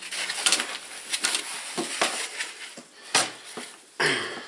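White foam packing pieces rubbing and scraping as they are pulled off the ends of an aluminium carry case, with scattered small knocks and rustles and a louder scrape near the end.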